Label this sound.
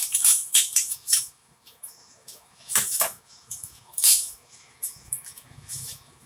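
lobster shell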